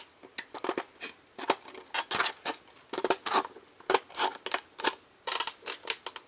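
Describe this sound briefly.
Scissors cutting through a hard plastic blister pack: a long run of sharp, irregular snips and crackles.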